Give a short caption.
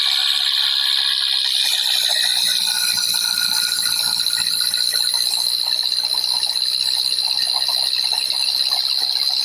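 Band sawmill running, its blade giving a steady high whine, with a rushing hiss that comes in and swells as the blade cuts through a log on the carriage.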